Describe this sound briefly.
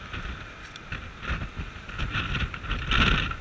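Wind buffeting the microphone on the open deck of a cruise ship at sea, over a steady rushing noise.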